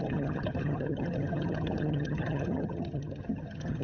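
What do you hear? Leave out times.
Scuba diver's breathing heard underwater.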